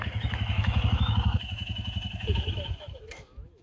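Royal Enfield Himalayan motorcycle engine running close by, loud for the first second and a half, then easing off and dying away by about three seconds in.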